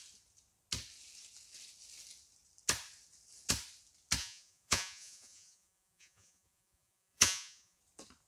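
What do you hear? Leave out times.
Hatchet chopping dry twigs and branches on a wooden chopping block.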